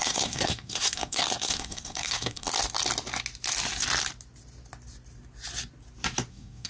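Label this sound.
foil wrapper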